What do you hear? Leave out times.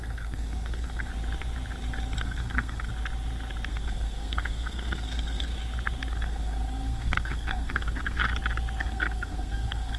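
Underwater sound picked up by a submerged camera: dense, irregular crackling and clicking, over a steady thin whine and a low hum.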